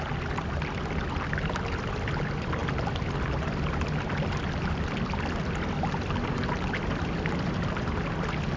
梅川, West Dist., Taichung City - Stream and Traffic Sound
Stream sound, Traffic Sound, Binaural recordings, Zoom H2n MS+XY